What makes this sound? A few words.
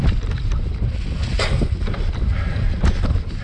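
wind noise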